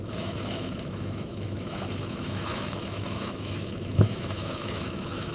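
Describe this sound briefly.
Clear disposable plastic gloves crinkling and rustling while gloved hands rub garlic under the skin of a raw whole chicken, with wet squishing of the meat and now and then a sharper click.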